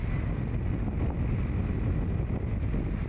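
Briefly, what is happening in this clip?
Wind buffeting the microphone, mixed with the steady rumble of the truck's engine and tyres, heard from the open cargo bed of a moving truck.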